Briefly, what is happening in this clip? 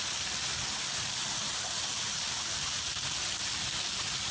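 Heavy rain pouring onto a street, a steady dense hiss of drops splashing on pavement and runoff.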